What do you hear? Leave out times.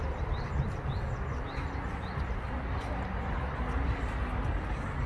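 Outdoor ambience.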